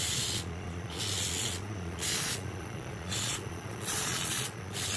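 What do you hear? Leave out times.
Aerosol can of brake cleaner spraying in about a dozen short hissing bursts, degreasing a grimy motorcycle kickstand and its spring.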